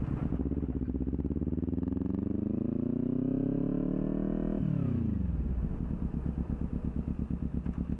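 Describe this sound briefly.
Sport motorcycle engine pulling away and accelerating through the gears.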